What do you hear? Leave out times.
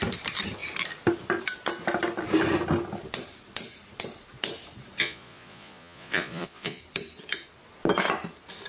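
Metal parts of an old electric motor being handled and fitted together on a wooden workbench: irregular clinks and knocks of the cast housing and end cap.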